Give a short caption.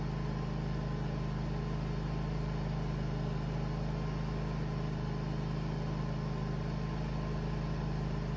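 An engine idling steadily at an even pitch, with no revving or change throughout.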